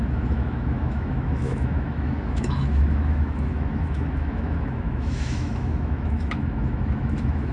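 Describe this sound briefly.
Sounds of a person eating by hand.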